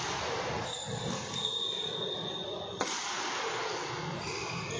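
Indoor badminton hall during a rally: voices of onlookers and players over a steady hall din, with a sharp racket strike on the shuttlecock about three seconds in.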